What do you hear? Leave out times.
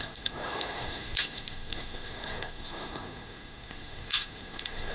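Side cutters snipping component leads on a small circuit board.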